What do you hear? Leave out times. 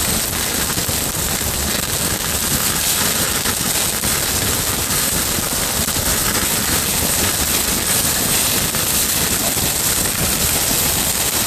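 Small wood campfire crackling, with scattered sharp snaps, and rustling of dry leaves and kindling as someone moves and handles things beside it.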